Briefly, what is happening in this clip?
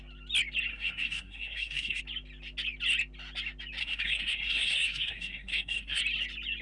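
Budgerigars chattering and warbling in long, fast runs: a male budgie's courtship chatter.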